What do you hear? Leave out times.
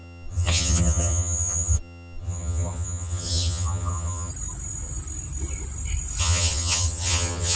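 Insects, likely crickets, buzzing as a steady high-pitched drone over a low rumble of wind on the microphone.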